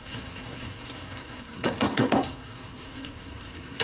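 Diced potatoes, peppers and beaten egg sizzling in a non-stick frying pan, with a metal spoon clicking against the pan several times about one and a half seconds in and twice more near the end.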